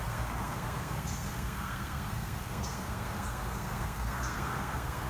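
A bird giving a short, sharp, high call that drops in pitch, repeated about every second and a half, over a steady low rumble.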